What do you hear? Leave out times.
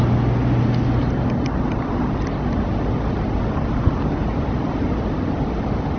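Steady low rumble of street traffic.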